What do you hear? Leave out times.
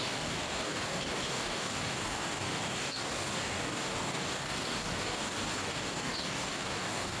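Steady rush of a waterfall.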